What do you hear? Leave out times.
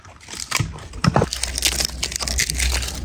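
Dry wood being torn and split by hand into thin kindling slivers: a run of sharp cracking and splintering.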